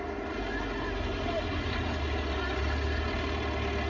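Car engine running, its low rumble growing louder as it approaches.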